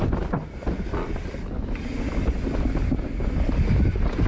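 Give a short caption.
Mountain bike ridden fast down a dirt trail, with wind buffeting the microphone and frequent knocks and clatters from the bike over bumps.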